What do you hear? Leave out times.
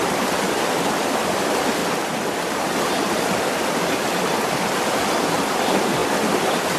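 A shallow rocky stream running steadily, its water rushing and splashing over the stones.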